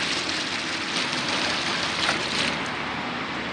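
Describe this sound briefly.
Water running and splashing in a shallow muddy ditch: a steady rush with many small splashes.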